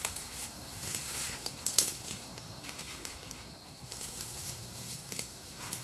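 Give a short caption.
Dry wood snapping.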